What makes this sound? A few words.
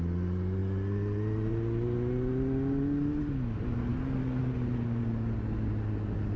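motorcycle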